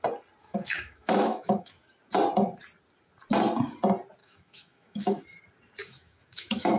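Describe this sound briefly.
Close-miked eating sounds of a person chewing rice and curry.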